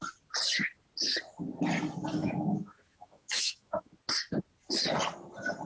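Short, sharp exhalations through the mouth, about seven faint breathy bursts under a second apart, timed to the strikes of a shadowboxing punch-and-elbow combo.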